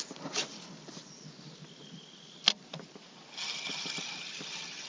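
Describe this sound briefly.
A few sharp clicks.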